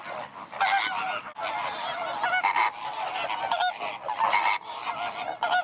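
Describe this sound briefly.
Flock of greater flamingos calling all together: a dense, continuous chorus of many overlapping calls.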